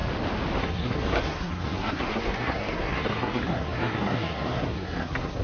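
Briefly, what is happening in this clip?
Wind rushing over an action camera's microphone on a Santa Cruz Hightower LT downhill mountain bike at speed. Tyres roll over dry dirt, and the bike knocks and rattles over bumps throughout.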